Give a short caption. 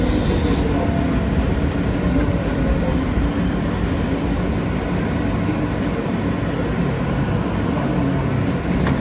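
J subway train running along its elevated track, heard from inside the car: a steady rumble and rail noise with a low wavering hum.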